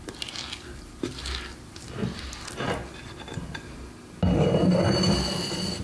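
Hands scraping sticky sourdough out of a mixing bowl, with small soft knocks, as the dough is turned out onto the counter. About four seconds in, the bowl clatters loudly on the stone countertop and rings briefly.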